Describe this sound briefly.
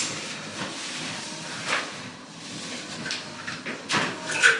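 Clothes rustling and being handled as a person undresses and changes clothes, with irregular soft knocks and clicks.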